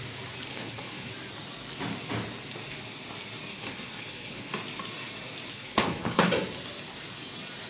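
Beef mince sizzling steadily in a frying pan over medium flame, with a few knocks of a metal slotted spoon against the pan as stuffed bitter gourds are set into it; the loudest two come close together about five and a half seconds in.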